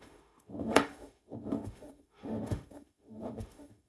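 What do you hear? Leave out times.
A knife shaving and cutting into a block of beeswax on a cutting board, in a series of short scraping strokes with a couple of sharper knocks of the blade against the board.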